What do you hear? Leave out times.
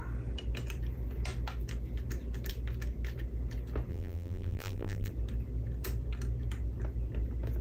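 Small irregular metal clicks and ticks of a hex nut driver turning the wheel nut on an RC crawler's rear axle, drawing the wheel hex onto the axle pin until it seats, over a steady low hum.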